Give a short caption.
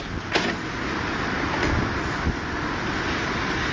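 Hand tools scraping and knocking on stone, with frequent short, irregular clacks and no pause.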